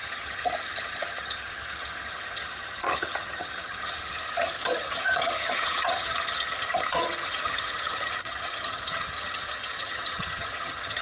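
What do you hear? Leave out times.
Sliced onions frying in hot oil in a stainless steel saucepan, sautéing to soften: a steady sizzle as they are stirred with a wooden spoon, with a few sharp knocks.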